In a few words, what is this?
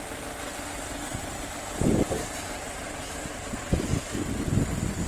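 tractor engine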